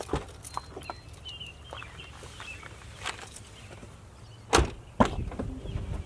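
Car door shut twice in quick succession about four and a half seconds in, two heavy thumps half a second apart, the second the louder, after light scuffs and clicks on gravel.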